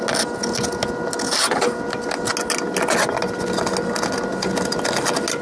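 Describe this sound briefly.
Hand screwdriver working screws out of a vintage Autolite trumpet horn's metal diaphragm housing: scattered clicks and metal clinks, as the driver turns and small screws and hardware are handled and set down on the workbench.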